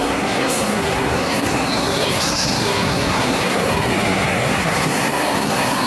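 Steady hum of road traffic, with a few short, falling bird calls over it.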